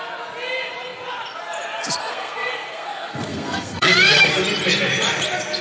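Basketball arena game sound: a quiet crowd hum with a single knock about two seconds in. From a little past halfway it grows louder, with crowd noise, a basketball bouncing on the hardwood court and a few short rising squeaks.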